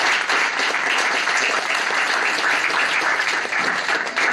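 Audience applause, many hands clapping at once.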